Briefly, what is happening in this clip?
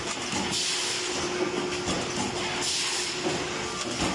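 An 18-litre square can lid curling and lining machine running.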